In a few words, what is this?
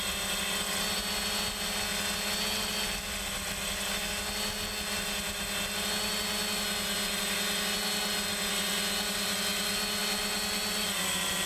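drone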